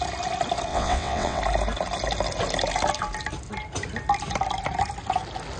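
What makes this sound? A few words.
pouring water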